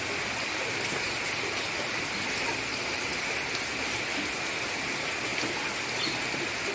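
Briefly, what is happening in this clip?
Steady rain falling on the surface of a lake, an even hiss of drops on water.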